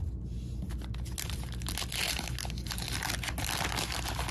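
Waxed-paper wrapper of a 1989 Topps hockey card pack being torn open and crinkled by hand, a dense crackling that starts about one and a half seconds in.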